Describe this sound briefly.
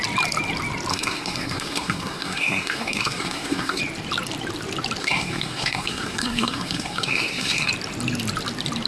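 Shallow stream flowing over stones: a faint, steady wash of water with frequent short high plinks.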